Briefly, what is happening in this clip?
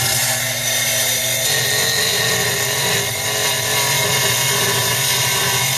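Wet glass saw cutting a sheet of stained glass.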